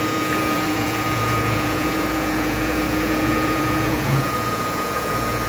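Small CNC milling machine for plastic boxes running, its motors giving a steady high whine over a low hum. A lower tone stops about three and a half seconds in.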